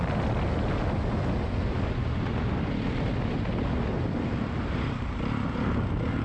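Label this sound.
dirt bike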